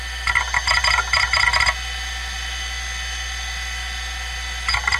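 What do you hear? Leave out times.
Kalok KL-320 MFM hard drive spinning with a steady hum, broken by bursts of rapid, even ticking as its heads seek.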